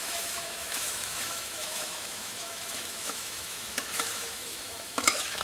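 Crocodile tail meat sizzling as it is stir-fried in a steel wok, a metal spatula scraping and knocking against the pan now and then, with a louder run of clanks about five seconds in.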